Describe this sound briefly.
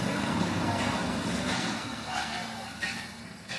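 A road vehicle passing close by.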